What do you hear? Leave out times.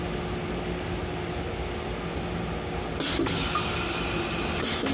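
Sock printing machine cycling.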